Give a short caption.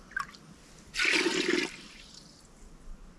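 Seawater being scooped with an enamel mug from a seep hole dug in wet sand: faint splashing and trickling.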